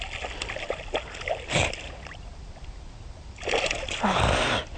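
A hooked fish jumping and thrashing at the surface on the line, splashing the water: a short splash a little under two seconds in and a longer, louder bout of splashing near the four-second mark. A sharp click comes just before the end.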